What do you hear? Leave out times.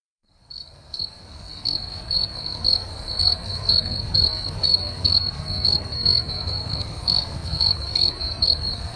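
Recorded cricket chirping over a low rumble.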